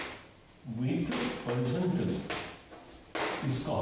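A man speaking in short phrases while writing on a blackboard, with chalk knocking and scraping against the board.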